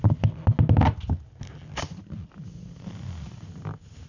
Sound effects > Objects / House appliances
Balloon Blow Up, Deflate, and Handling
I inflated a balloon, handled it to get some squeaking sounds. Then deflated it slowly with squeaking, and once more with a pbtpbthbp sound Recorded using an external Rode video shotgun mic on a Zoom H1essential recorder
squeak, air, squeaking, blowup, inflate, pressure, raspberry, deflate, balloon, inflating